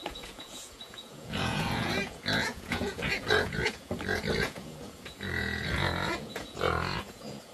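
A group of piglets squealing in several bursts as they crowd around feed buckets at feeding time, eager for food.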